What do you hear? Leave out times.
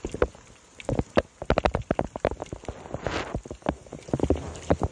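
Thunderstorm rain and wind.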